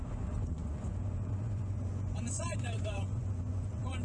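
Toyota MR2 being driven, heard from inside the cabin: its engine and road noise make a steady low drone.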